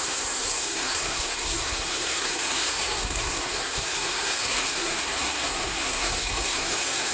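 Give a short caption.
Wood-Mizer LT-series portable band sawmill sawing through an oak log: its engine running under load with a steady loud hiss of the blade cutting the wood.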